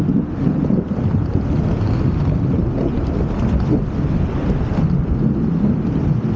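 Inline skate wheels rolling over the planks of a wooden boardwalk: a steady low rumble.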